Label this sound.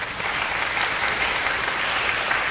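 applause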